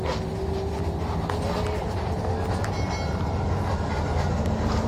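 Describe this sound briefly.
Intercity bus's diesel engine running under way with a steady low drone and road noise, heard from the driver's cab.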